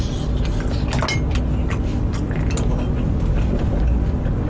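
Chopsticks and tableware clicking and clinking lightly against dishes during a meal, with a couple of sharper clicks about a second in, over a faint room hum.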